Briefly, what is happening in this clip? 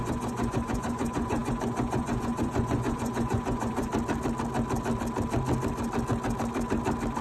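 Bernina 790 sewing and embroidery machine stitching out an embroidery design in the hoop: a steady, rapid run of even needle strokes over a constant motor hum, with no change in pace.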